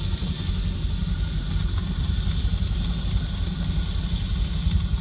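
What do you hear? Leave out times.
CH-47 Chinook tandem-rotor helicopter running on the ground with its rotors turning: a steady low rumble with a rapid flutter.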